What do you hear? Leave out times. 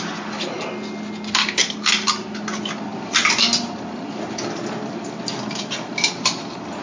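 Giant clam shell clinking and scraping against a stainless steel bowl and sink as it is washed and handled, in many short, irregular knocks over a steady low hum.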